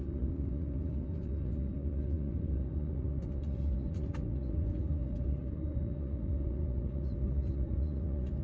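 Cabin noise of a jet airliner taxiing, heard beside the wing: a steady low rumble from its turbofan engines at taxi power, with a constant hum over it.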